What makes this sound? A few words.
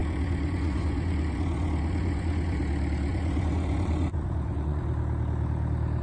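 engine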